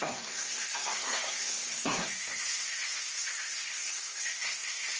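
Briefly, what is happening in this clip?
Fish fingers frying in a pan with a steady sizzle. A few knocks from a knife and a wooden cutting board as a cucumber is sliced and the board is handled.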